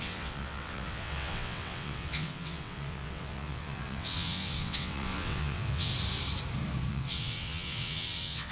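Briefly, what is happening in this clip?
Aerosol spray paint can hissing in bursts as outlines are sprayed.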